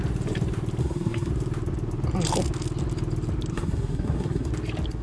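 A small single-cylinder boat engine running steadily at idle with a fast, even putter. A brief louder noise comes about halfway through.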